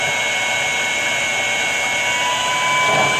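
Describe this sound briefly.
Steady whir and hum of a T-862++ infrared rework station running with its IR lamp heating a graphics-card chip for solder reflow.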